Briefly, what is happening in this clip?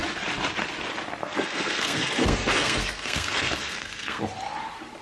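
A cardboard shoebox and its packaging being handled: rustling and light knocks.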